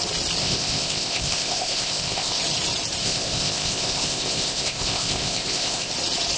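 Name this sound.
rain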